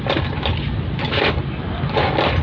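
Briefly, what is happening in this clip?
Scattered metallic clinks and taps of hand tools and engine parts being handled.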